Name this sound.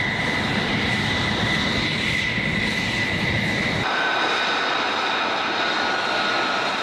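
jet engine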